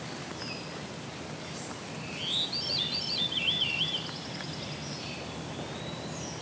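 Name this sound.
veery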